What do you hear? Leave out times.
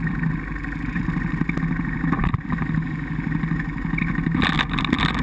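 Quad bike (ATV) engine running close up while the bike is ridden over rough grass.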